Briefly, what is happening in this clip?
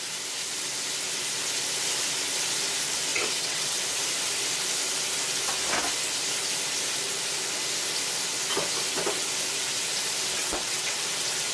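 Breaded green tomato slices sizzling steadily in hot frying oil in a pan, with a few light clicks scattered through it.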